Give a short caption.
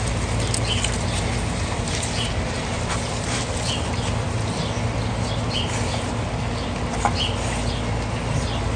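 English Bull Terrier nosing through tomato plant foliage at the fruit: faint rustling and scattered clicks over a steady low hum.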